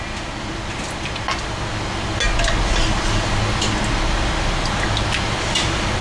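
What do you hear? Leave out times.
Metal spatula and ladle clinking and scraping against a metal pot as rice porridge is stirred and scooped out.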